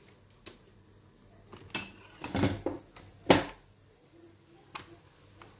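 A few scattered knocks and clatters of kitchen handling, the loudest a single sharp knock about three and a half seconds in.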